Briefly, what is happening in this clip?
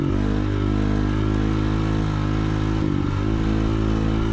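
Dirt bike engine running under load on a dirt trail, its pitch rising and falling again and again as the throttle is worked.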